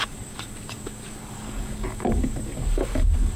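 Light clicks, then several dull knocks in the second half with a low rumble beneath them: gear being handled and bumped in a small fishing boat.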